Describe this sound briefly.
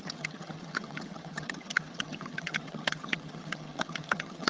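Rain falling on the kayak and the camera housing: many irregular, sharp drop ticks over a steady hiss.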